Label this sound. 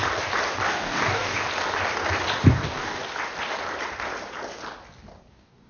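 applause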